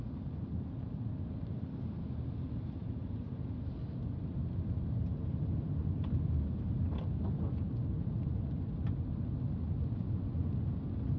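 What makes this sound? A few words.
car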